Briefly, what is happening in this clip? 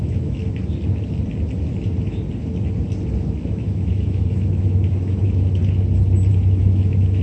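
Steady low rumble of outdoor background noise, with faint scattered crackling ticks above it.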